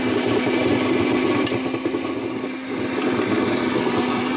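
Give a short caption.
Ikra Mogatec Flexo FEM 1500 electric tiller running with a steady motor tone while its tines churn through dry soil.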